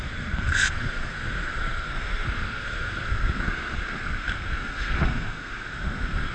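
Steady rush of floodwater, with wind buffeting the microphone and a short click about half a second in.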